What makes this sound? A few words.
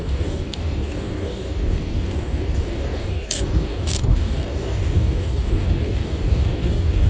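wind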